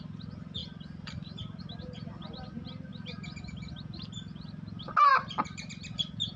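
Chicks peeping continually in short high chirps, with one louder, brief chicken call about five seconds in. A few faint crackles come from dry termite mound being crumbled by hand.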